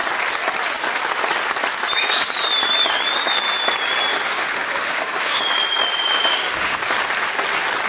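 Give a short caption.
Studio audience giving a standing ovation: steady, dense applause.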